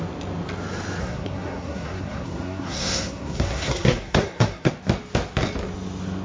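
A quick run of about eight sharp metallic knocks on a stainless steel pan, around four a second, lasting about two seconds and starting about three and a half seconds in, over a steady low hum.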